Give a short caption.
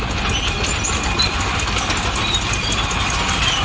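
An antique crawler tractor's engine running as it drives slowly past, with the clatter of its steel tracks, over a steady mechanical din.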